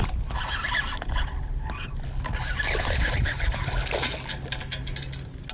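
Baitcasting reel being cranked with clicks and rattles as a hooked small bass splashes at the surface, then is lifted from the water, with a sharp click and a thump near the end.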